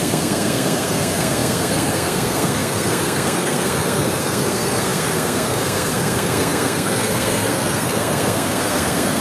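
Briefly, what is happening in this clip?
A waterfall in flood, swollen by seasonal rains, pouring over rocks: a loud, steady rush of water.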